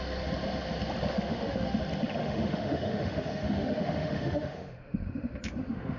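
Underwater bubbling and gurgling, a dense steady rush that falls away about four and a half seconds in, followed by a couple of sharp clicks near the end.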